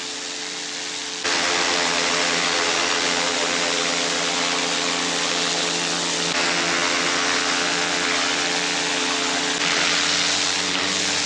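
Husqvarna PW 350 pressure washer running, with its lance's jet hissing onto wet block paving over a steady motor hum. The spray gets louder about one and a half seconds in and then holds steady.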